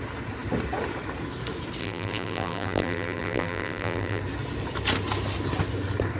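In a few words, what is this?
wok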